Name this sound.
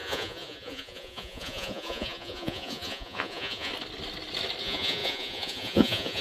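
wooden knocking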